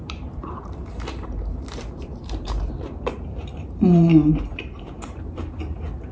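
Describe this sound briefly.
Close-mic eating: biting and chewing a crispy beer-battered bánh xèo wrapped in lettuce, with many small crunches.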